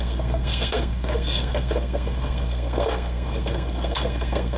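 Hands handling a PS3 Blu-ray drive's thin sheet-metal case: faint rubbing and a few light clicks and taps, the sharpest about a second in, about three seconds in and near the end, over a low steady hum.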